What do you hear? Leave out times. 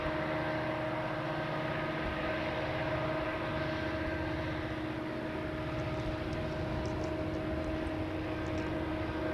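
A lashup of Southern Pacific diesel-electric locomotives working a freight train.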